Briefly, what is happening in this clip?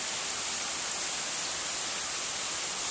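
Heavy rain pouring steadily onto trees, leaves and bare ground, a dense, even hiss that holds constant throughout.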